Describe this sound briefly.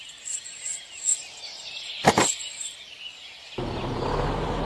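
Small metal chain clinking and clicking as it is hooked between a toy tractor and a tanker trailer, with two sharp clicks.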